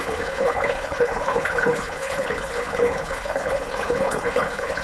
Ottange, France - A singing pipe
In an underground mine, the sound of a singing pipe, water is flowing inside.
27 May 2015, ~21:00